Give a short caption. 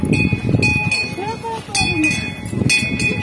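Metal bells struck again and again, their ringing tones lingering between strikes, over people talking.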